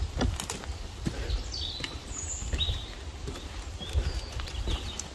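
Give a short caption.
Birds chirping now and then in woodland, over scattered light clicks of footsteps on a footbridge's metal grating and a low rumble on the microphone.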